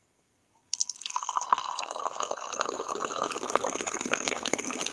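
Tea being poured from a metal teapot into a glass: a steady stream of liquid that starts about half a second in and stops near the end.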